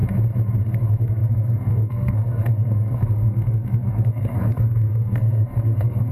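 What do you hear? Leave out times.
Steady, loud low hum and rough rumble from a handlebar-mounted GoPro Hero 2 on a bicycle riding over wet pavement: road vibration and wind noise carried through the bars into the camera.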